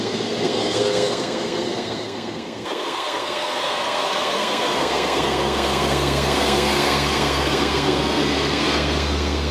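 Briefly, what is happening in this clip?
Diesel engines of a JR KiHa 40 series diesel railcar train running as the train moves past close by, with wheel and rail noise.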